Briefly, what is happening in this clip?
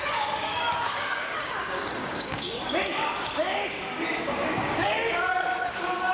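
Handball game in a sports hall: the ball bouncing on the court floor amid children's shouts and calls, all echoing in the large hall.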